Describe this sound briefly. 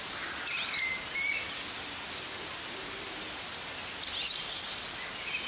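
Outdoor birdsong: small birds chirping and trilling on and off.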